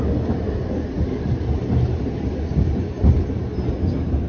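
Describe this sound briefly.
Vintage tram running on rails: a steady low rumble of wheels on track.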